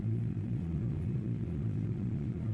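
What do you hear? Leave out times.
Steady low rumble of cabin noise inside a Boeing 777-300ER on its descent, the GE90 engines and airflow heard from a window seat.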